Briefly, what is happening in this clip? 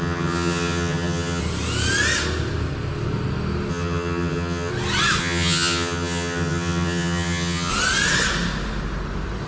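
GEPRC CineLog35 FPV cinewhoop drone in flight, its motors and propellers whining and surging in pitch several times as the throttle is worked and it swoops past, over a steady low rumble.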